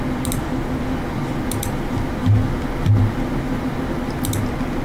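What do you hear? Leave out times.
Scattered clicks from a computer mouse and keyboard at a desk, about eight in all at uneven intervals, some in quick pairs, several with a soft low knock. A faint steady hum runs underneath.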